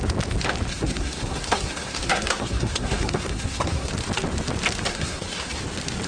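Golf-ball-sized hailstones pelting down, a loud, dense clatter of hard impacts, with wind rumbling on the microphone.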